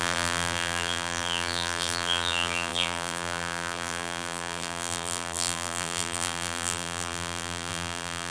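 Outdoor ambience: a steady hiss of wind, with a bird's quick string of chirps about one and a half seconds in, and a few light clicks and rustles of hands handling binoculars and a bag from about four and a half seconds in.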